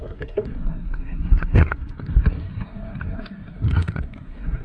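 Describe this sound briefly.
Water sloshing and gurgling around a camera at the surface, with a few sharp knocks.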